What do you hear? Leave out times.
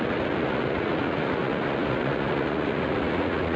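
Steady rush of a rocky river, water running fast over stones, even and unbroken throughout.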